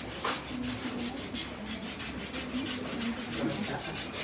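Crochet hook being worked through a dreadlock, with hair rasping and rubbing in quick repeated strokes, several a second.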